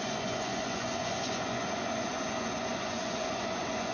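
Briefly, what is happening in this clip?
Steady motor drone of a stain-removal spotting machine.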